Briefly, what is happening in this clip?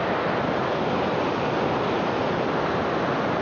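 Loud, steady rush of white water pouring through an open hydroelectric dam spillway during a spring flood release.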